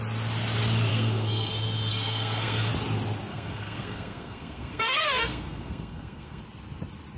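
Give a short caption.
Road traffic heard from a moving motorbike.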